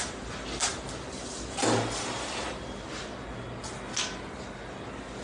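Five short knocks and clicks, the loudest about one and a half seconds in: plastic food tubs being handled and set down on a granite countertop.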